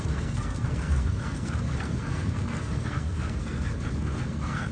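Dog sled running over packed snow: a steady low rumble from the runners, over which the husky team's footfalls and breathing come in a steady rhythm of about three a second.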